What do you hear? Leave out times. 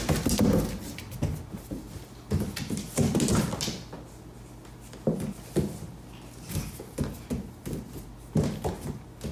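German Shepherd puppy and cat play-fighting on a vinyl kitchen floor: irregular thumps, scuffles and claw taps, with a few short puppy vocal sounds.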